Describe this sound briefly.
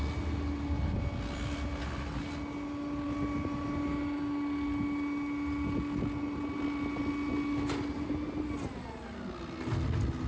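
Rear-loader garbage truck running with its hydraulics engaged: a low engine rumble under a steady hum that holds, breaks off briefly.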